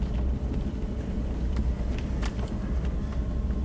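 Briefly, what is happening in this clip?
A vehicle driving slowly, heard from inside the cab: a steady low engine and road rumble with scattered light clicks and knocks.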